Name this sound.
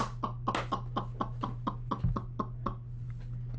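laughter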